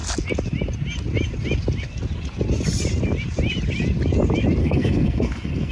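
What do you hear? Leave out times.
Roasted duck egg being peeled by hand: scattered small crackles and clicks of the shell coming away.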